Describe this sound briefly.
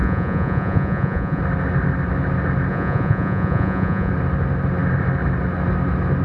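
ICP Bingo ultralight's engine and propeller droning steadily in flight, heard from inside the cockpit.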